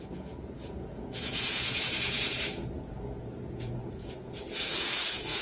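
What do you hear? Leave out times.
Powdered baking soda shaken through a metal mesh sieve onto a heap: a soft hissing rustle that comes in bursts with each shake of the sieve.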